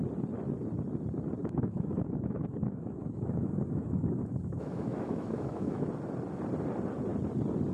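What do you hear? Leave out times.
Wind buffeting the microphone over the steady wash of breaking surf, a loud, continuous low rumble with no pauses.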